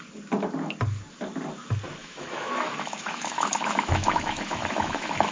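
Banana bun dough frying in a steel kadai of hot oil: the oil sizzles and crackles with vigorous bubbling, building from about two and a half seconds in. A few soft knocks come before it.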